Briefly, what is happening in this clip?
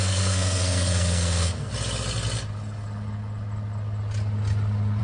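Truck engine running hard with a steady low drone.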